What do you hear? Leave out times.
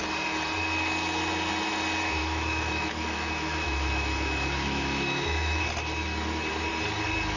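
Electric hand mixer whisking eggs in a glass bowl.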